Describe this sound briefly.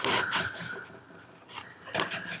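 Hands handling a clay-covered glass bottle and small clay pieces on a wooden table: a couple of sharp light knocks and soft rubbing of fingers on clay and glass.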